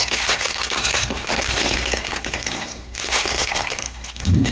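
Foil wrapper of a Pokémon trading-card booster pack crinkling as it is handled and opened: a dense run of small crackles that pauses briefly about three seconds in.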